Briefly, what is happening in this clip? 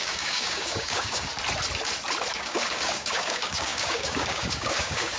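Water splashing and sloshing in a shallow inflatable paddling pool as a person's legs open and close through it: a quick, irregular run of small splashes.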